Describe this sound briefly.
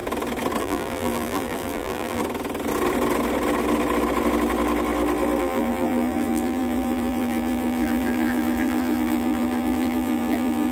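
Espresso machine pump running through a shot.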